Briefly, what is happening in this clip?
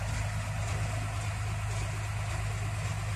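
Hino tronton truck's diesel engine idling steadily.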